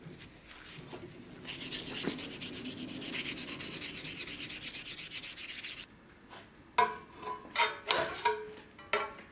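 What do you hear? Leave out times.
Steel knife blade being worked by hand.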